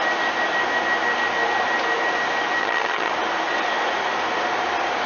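Diesel multiple units standing at a platform with engines idling, one of them a Class 142 Pacer: a steady mechanical drone under the station roof. A high, steady whine sounds over the first half and then fades.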